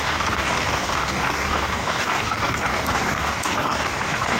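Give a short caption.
Large pot of water at a rolling boil over a wood fire: a steady bubbling with many small pops.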